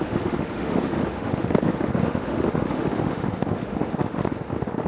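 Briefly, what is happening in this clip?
Motorcycle riding at road speed: wind buffeting the onboard camera's microphone, with engine and road noise underneath.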